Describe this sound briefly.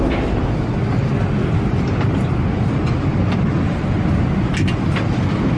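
Footsteps and a wheeled suitcase clattering along an airport jet bridge into an aircraft cabin over a steady low rumble.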